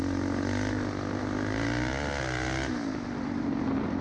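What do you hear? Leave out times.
Quad bike engine running under way as the ATV is ridden over a dirt track. The revs drop and climb again several times with the throttle.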